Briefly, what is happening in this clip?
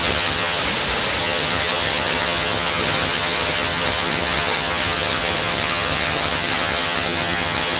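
Waterfall.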